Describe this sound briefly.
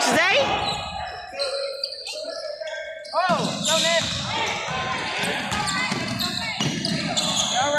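Basketball bouncing on a hardwood gym floor during play, with voices from players and onlookers echoing in a large gym.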